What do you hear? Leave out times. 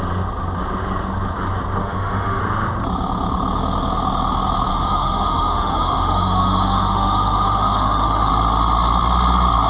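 Off-road 4x4 engine running continuously as the vehicle drives.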